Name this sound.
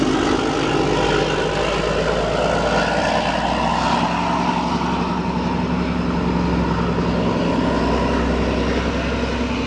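diesel train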